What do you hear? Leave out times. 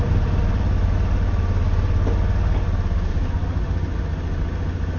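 Steady low mechanical hum, with a few sharp plastic clicks as scooter body panels are pressed into place.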